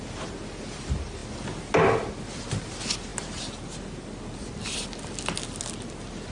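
Slime being squeezed and poked by hand: one loud sudden sound about one and a half seconds in, then a scatter of faint short clicks.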